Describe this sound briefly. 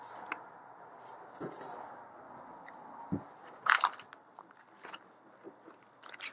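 Clear plastic sleeve being handled: a run of sharp crinkles and clicks, with a few light knocks.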